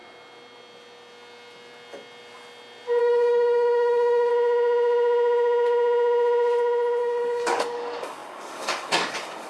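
A monorail station's departure buzzer sounds as one loud, steady electric tone for about five seconds, then stops; a few sharp knocks and thuds follow as the car's sliding doors close.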